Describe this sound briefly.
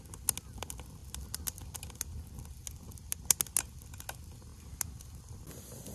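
Bamboo fire in a metal fire pot crackling and popping.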